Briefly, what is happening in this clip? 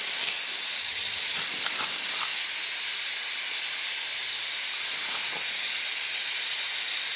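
Backpacking canister stove on a gas canister: gas hissing from the open burner.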